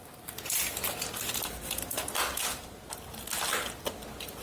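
Clear plastic and foam packaging crinkling and crackling in the hands as it is handled and slit open with a craft knife, in short irregular rustles and clicks.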